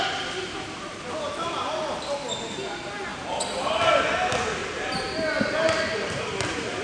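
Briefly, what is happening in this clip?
Basketball bouncing on a gym floor during pickup play, with sharp knocks through the whole stretch.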